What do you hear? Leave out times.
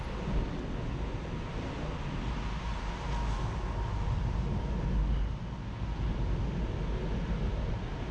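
Bicycle rolling over a concrete garage floor: a steady low rumble of tyres mixed with wind buffeting the microphone.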